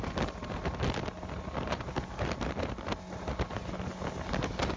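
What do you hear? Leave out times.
A motorboat's outboard engine running at high speed over choppy water, with water rushing and strong wind noise on the microphone.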